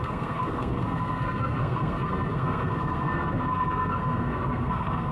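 A steam engine running as it passes, a steady low rumble with a faint steady whine above it.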